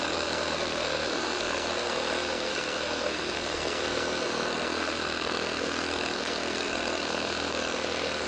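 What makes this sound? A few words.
jigsaw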